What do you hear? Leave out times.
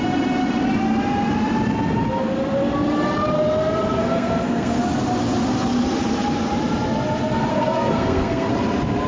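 JR Kyushu 883 series electric train pulling away: its motor whine climbs in pitch in several tones as it accelerates, over wheel and rail rumble.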